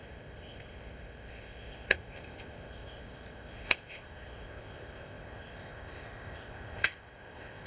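Hand snips cutting green-coated steel garden-fence wire: three sharp clicks, one about two seconds in, one about halfway and one near the end, over steady low background noise.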